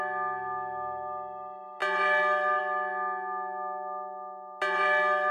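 A large bell struck three times, about two and a half seconds apart, each stroke ringing on and fading before the next.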